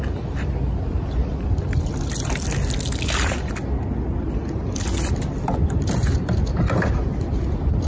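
Water dripping and sloshing off a soaked towel lifted out of a bucket, over a steady low wind rumble, with a few short knocks near the end.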